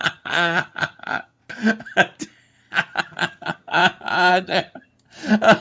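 A man laughing in several bouts of quick, pulsing chuckles, with two short pauses between them.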